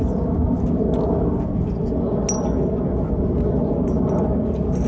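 Open-air ambience: a steady low rumble with a short, high chirp about two seconds in.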